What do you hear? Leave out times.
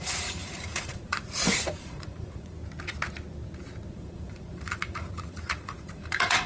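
Scattered clicks, taps and light rustles from hands handling cardboard packaging and a plastic CD jewel case on a wooden table. Short quiet stretches come between them.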